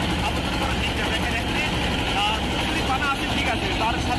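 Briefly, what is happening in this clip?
A motorboat's engine running steadily and loudly, a constant low hum under the boat, with people's voices talking over it.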